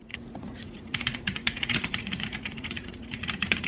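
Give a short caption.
Typing on a Womier K66 mechanical keyboard with factory-lubed brown Gateron switches and stock keycaps.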